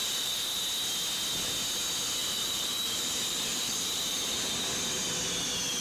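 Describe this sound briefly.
Su-27 fighter's twin AL-31F turbofan engines whining loudly as the jet taxis.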